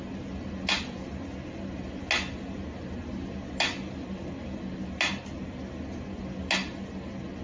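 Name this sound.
metronome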